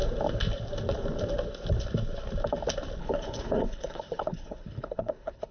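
Underwater sound through a camera housing: a low rumble of moving water with many irregular small clicks and knocks, fading out toward the end.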